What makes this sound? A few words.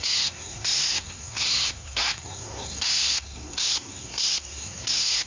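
spray paint can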